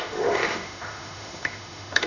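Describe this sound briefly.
A handful of sharp clicks at irregular intervals from the controls and plug-in leads of an oscilloscope and signal generator being set up, over a faint low hum.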